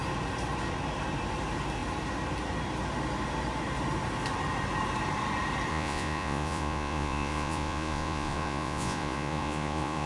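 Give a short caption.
Dubai Metro electric train running at speed, heard inside the passenger car: a steady rumble of wheels on track with a faint constant whine.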